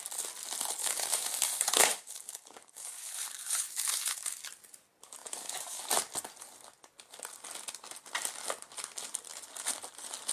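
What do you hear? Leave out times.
Plastic courier mailer being torn open and crumpled by hand: irregular crinkling and tearing of thin plastic, in stretches broken by short pauses.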